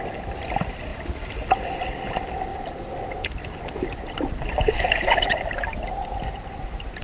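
Muffled underwater sound heard through a submerged camera in shallow sea water: a steady wash of noise that swells for a moment partway through, peppered with many small clicks and crackles.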